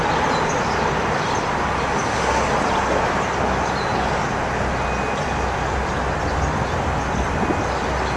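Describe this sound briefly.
Steady outdoor background noise: a low rumble under an even hiss.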